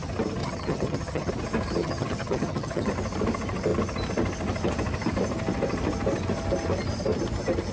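Holt No. 111 steam traction crawler running under way, its steam engine working with a quick, slightly uneven beat of several strokes a second over a steady hiss.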